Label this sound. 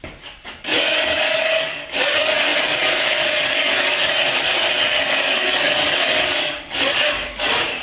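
electric winch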